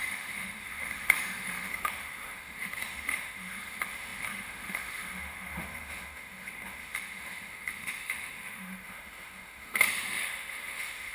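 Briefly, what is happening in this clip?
Ice hockey play: skate blades scraping and carving on the ice, broken by sharp clacks of sticks and puck.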